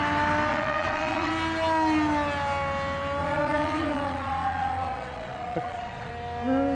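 Electric motor and propeller of a scratchbuilt Depron RC plane whining in flight. The pitch drifts slowly up and down.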